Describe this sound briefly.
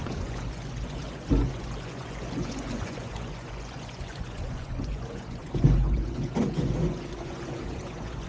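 Water rushing and splashing along an RS300 sailing dinghy's hull as it sails, with gusty wind rumbling on the microphone.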